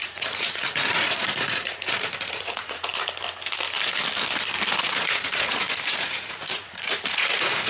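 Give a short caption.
Plastic Lego parts bag crinkling as it is handled and torn open, with Lego Technic pieces clicking and clattering as they are poured out and sorted on a wooden table. The crinkling and clicking go on almost without a break.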